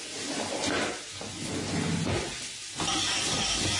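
Chopped onion, celery and carrot sizzling in hot oil in a stainless steel pot, with a couple of short knocks. The sizzle grows louder about two and a half seconds in as the vegetables are stirred, the start of a soffritto.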